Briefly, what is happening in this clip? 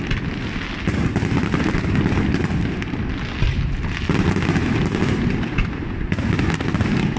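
Aerial firework shells bursting in quick succession: a continuous barrage of booms with dense crackling between them.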